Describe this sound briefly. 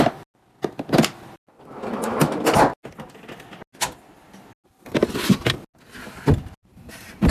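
Kitchen and fridge restocking handling sounds: a quick, irregular series of sharp clicks and knocks from plastic food containers and lids being handled and set down on the counter and fridge shelves, with short rustling stretches between them.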